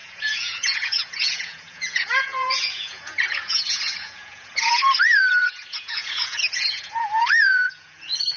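A cockatoo squawking in short harsh screeches, with two whistled notes that rise and then fall, about five and seven seconds in.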